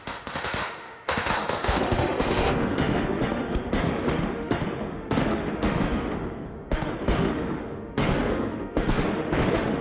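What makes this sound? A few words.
firecrackers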